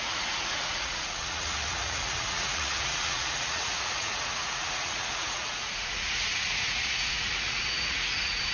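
Heavy rain falling steadily, a continuous hiss, with the low rumble of traffic on the wet road swelling about one and a half seconds in and again past the middle.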